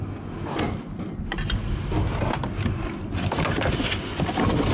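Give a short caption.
Scrap metal being handled and worked.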